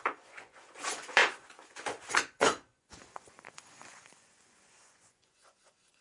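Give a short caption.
Art supplies and paper being handled on a desk: a string of short knocks and rustles.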